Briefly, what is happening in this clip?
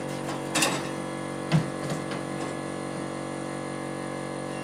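Automatic lamb weighing crate and sorting gate at work.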